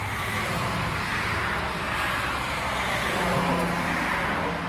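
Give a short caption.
A car driving past on the street.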